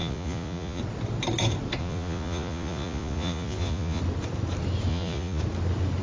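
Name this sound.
metal parts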